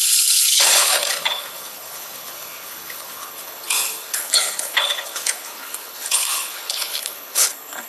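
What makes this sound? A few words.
metal lathe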